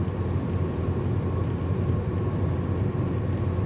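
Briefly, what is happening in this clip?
Car cruising at highway speed, heard from inside the cabin: a steady low drone of tyre and engine noise that stays even throughout.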